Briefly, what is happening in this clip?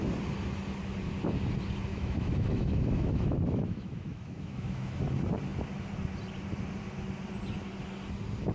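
Steady hum of an idling vehicle engine, over street traffic and wind buffeting the microphone.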